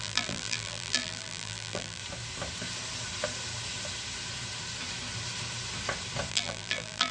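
Chopped onions and garlic sizzling in oil in a pot while a wooden spoon stirs them, the onions softening. The spoon knocks against the pot a few times about half a second in and in a quick run of taps near the end.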